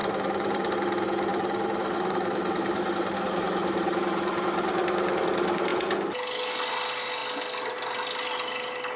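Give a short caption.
Wood lathe spinning a plum-wood bowl while a gouge cuts into it, a steady hum with scraping.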